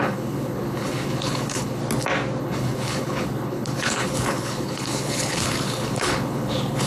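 Scattered short taps and clicks, about six in all, as small objects are handled on a hard tabletop, over a steady low hum.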